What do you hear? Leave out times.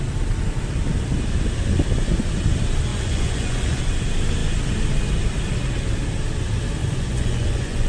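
Road traffic heard from a motorcycle.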